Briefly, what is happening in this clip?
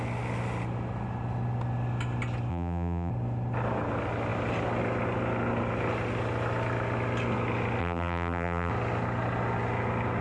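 Engine running steadily at a constant speed.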